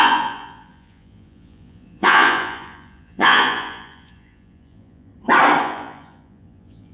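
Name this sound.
dog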